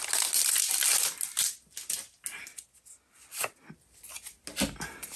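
Foil wrapper of a Pokémon trading-card booster pack being torn open and crinkled, then quieter rustles and small clicks as the cards are pulled out and handled, with a soft knock about four and a half seconds in.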